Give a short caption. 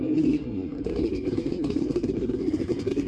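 Dirt bike engine revving hard under load on a steep, loose hill climb, the revs rising and falling as the rear wheel hunts for traction.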